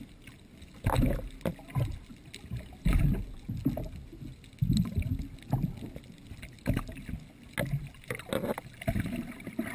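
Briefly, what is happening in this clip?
Muffled underwater water noise around a submerged camera: frequent small clicks and knocks, with several louder rushes of moving water.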